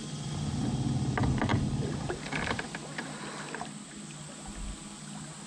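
Bass boat's electric trolling motor humming low and steady, fading after about two seconds, with a couple of sharp knocks about one and a half seconds in.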